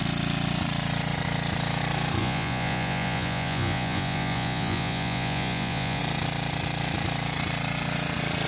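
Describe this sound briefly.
Two short clicks.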